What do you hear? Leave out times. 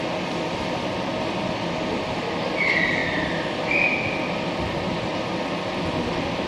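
Kobe subway train running, a steady rumble.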